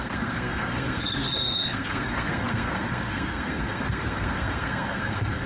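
Steady background noise of an airliner cabin, with a few light knocks and a short high beep-like tone about a second in.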